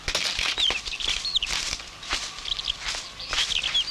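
Small birds chirping in short calls, with irregular knocks and scuffs on dry dirt ground.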